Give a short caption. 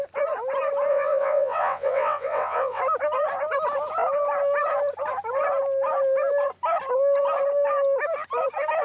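A pack of beagles baying together on a rabbit's scent line: long drawn-out bawls mixed with short choppy barks, overlapping almost without a break.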